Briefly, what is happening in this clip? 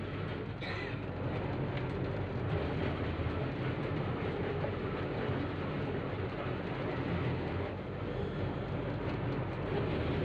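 Sydney C-class single-truck tram running, heard from inside its wooden saloon: a steady running noise of its two GE 67 traction motors and wheels on the rails.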